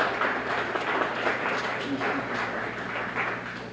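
Audience applauding: a dense, even patter of many hands clapping that thins out near the end, over a steady low electrical hum.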